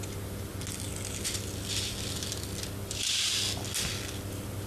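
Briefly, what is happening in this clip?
Release-paper tabs being peeled off foam tape on a cardstock shaker ornament: a few faint light clicks and taps.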